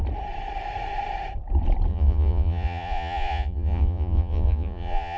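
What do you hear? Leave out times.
Diver breathing underwater through a demand regulator.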